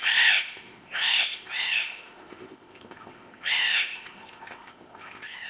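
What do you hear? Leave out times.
Yellow-collared macaws giving harsh, screechy calls, each rising and falling in pitch: about a dozen.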